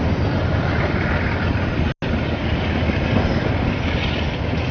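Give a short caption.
KiwiRail diesel train passing.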